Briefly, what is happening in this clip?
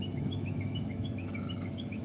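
JCB tracked excavator's diesel engine running steadily under load.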